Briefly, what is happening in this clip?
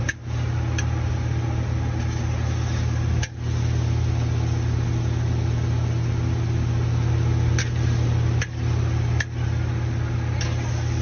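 Loud, steady roar of a gas wok burner under a large wok of frying noodles.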